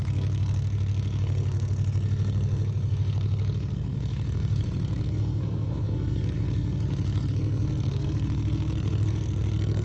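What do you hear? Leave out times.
LS-swapped 6.0 V8 with headers in a lifted Jeep Wrangler YJ, running at a steady part-throttle note while it wades through deep water.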